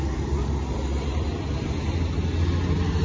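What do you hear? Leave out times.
A motor vehicle engine running steadily nearby, a low rumble with street background noise.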